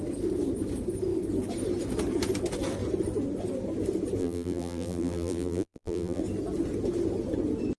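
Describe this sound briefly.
Domestic pigeons cooing continuously in low, rolling coos, broken by three sudden brief drop-outs where the recording is cut.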